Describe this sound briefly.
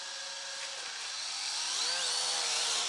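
Small electric quadcopter drone's motors and propellers whirring. The whine climbs and wavers in pitch as the throttle is raised for takeoff.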